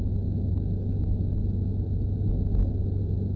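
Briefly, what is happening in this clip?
KiHa 40 diesel railcar running along the line, heard from inside the cab: a steady low drone of the diesel engine and rumble of the wheels on the rails, with a few faint clicks.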